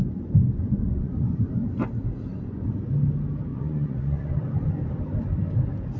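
Steady low rumble of road and engine noise inside a moving car's cabin, with one short click about one and a half seconds in.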